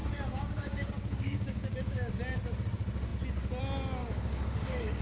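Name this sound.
motorcycle engine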